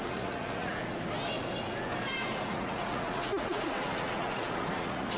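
Bumper cars running, a loud, steady rattling rumble with a few knocks from cars bumping. Riders' voices shout faintly over it.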